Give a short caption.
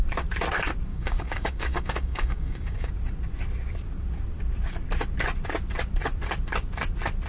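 A tarot deck being shuffled by hand, overhand.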